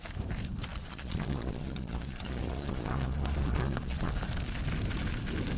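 Wind buffeting the microphone over a steady low rumble, with frequent small clicks and rattles, as from riding fast downhill over rough ground.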